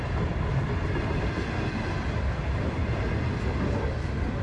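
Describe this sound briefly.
Freight train wagons rolling past: a steady rumble of steel wheels on the rails, with irregular clacks and knocks as the wheels pass over rail joints.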